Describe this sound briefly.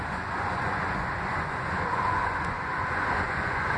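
2005 Kinki Sharyo light-rail vehicle running at speed, heard from inside the passenger car.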